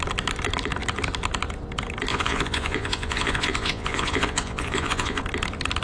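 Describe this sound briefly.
Fast, continuous typing on a custom mechanical keyboard: a QXP case with a brass plate, Novelkeys Cream linear switches lubed with Tribosys 3204 and fitted with switch films, and GMK doubleshot keycaps.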